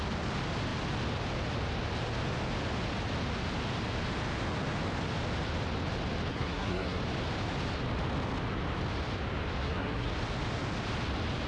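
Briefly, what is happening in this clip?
Freefall wind rushing over the camera's microphone: a loud, steady roar of air with no break.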